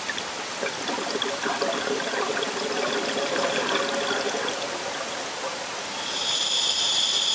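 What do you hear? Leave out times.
Scuba diver's regulator breathing underwater.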